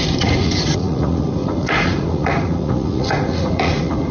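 About five sharp clicks and knocks from handling a glass mason jar with a metal screw lid and a knife on a wooden cutting board, the loudest a little under two seconds in, over a steady low hum.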